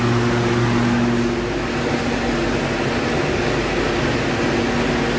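Stationary Auckland AM class electric train humming at the platform: a steady electrical and fan hum from its onboard equipment, with a low tone that drops out about two seconds in.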